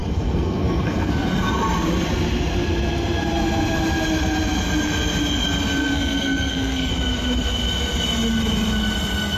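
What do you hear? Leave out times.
Southeastern Class 465 Networker electric multiple unit running into the platform, its wheels rumbling on the track.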